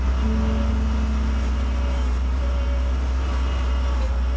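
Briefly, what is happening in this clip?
Skid steer loader's engine running steadily under load, a deep constant drone heard from inside the operator's cab as the machine drives over gravel.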